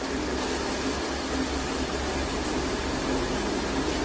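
Steady, even hiss of ginger-garlic-onion-chili masala paste frying gently in oil in a steel pot, with no stirring.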